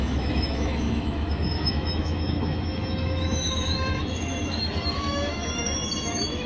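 Passenger express train coaches arriving at a station and rolling past, their steel wheels squealing in thin high tones that come and go over a steady low rumble.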